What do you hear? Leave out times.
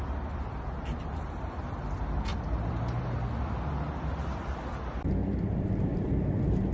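Motorway traffic noise.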